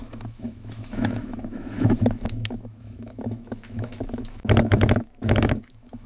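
Scattered single shots from game guns, then two short rapid-fire bursts about four and a half and five and a half seconds in, the first the loudest.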